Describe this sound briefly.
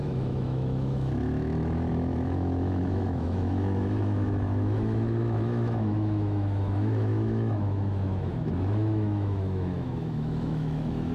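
Taotao ATV's small engine running under way, its pitch rising and falling as the throttle is worked.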